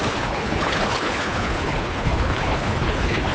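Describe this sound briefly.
Shallow sea surf washing in over sand and around rocks at the water's edge.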